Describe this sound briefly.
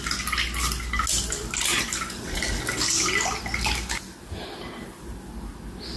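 Wet blended pandan pulp squeezed by hand in a mesh sieve, with juice dripping and splashing into a glass bowl in small irregular squelches.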